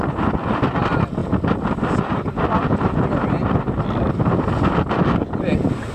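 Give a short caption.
Wind buffeting the microphone aboard a boat on choppy water, over the boat's running motor and the wash of the sea.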